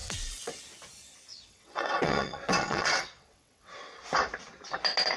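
A loaded scaffolding-tube axle bar, 75 kg in plates, dropped from overhead onto a wooden lifting platform: a heavy thud about two seconds in with bouncing knocks right after, then more clattering knocks near the end as it settles.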